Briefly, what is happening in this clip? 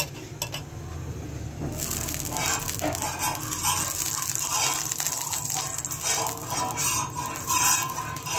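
A few light knocks of kitchen utensils.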